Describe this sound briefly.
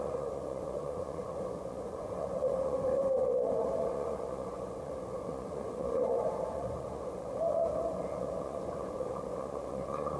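Muffled underwater sound of a swimming pool picked up by a submerged camera.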